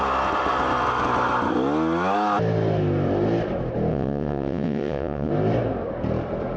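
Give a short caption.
Two-stroke KTM EXC dirt bike engine riding a trail, its pitch repeatedly rising and falling back as the throttle is opened and closed and it shifts gear.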